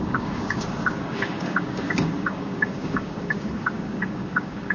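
Kia EV6 turn-signal indicator ticking in the cabin, an even tick-tock about three ticks a second, over a low rumble of road noise as the car rolls slowly.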